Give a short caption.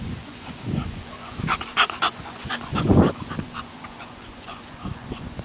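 English bulldog panting in short, quick breaths.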